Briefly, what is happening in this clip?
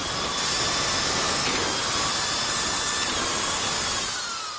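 A few sharp clicks and snaps as a driver bit is fitted and a Quik Drive collated-screw attachment is clipped onto an electric screwdriver.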